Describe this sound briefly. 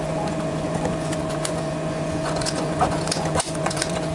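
Hand pop-rivet tool clicking and snapping as pop rivets are set through the plastic side sill of an EZGO TXT golf cart.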